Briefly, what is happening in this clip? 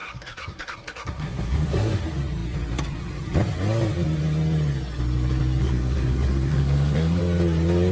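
Motorcycle engine revving and accelerating, its pitch climbing steadily, dropping back at gear changes and climbing again.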